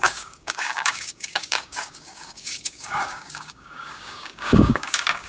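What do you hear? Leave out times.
Rustling and scattered light clicks of a nitrile-gloved hand picking small parts up off a wooden floor.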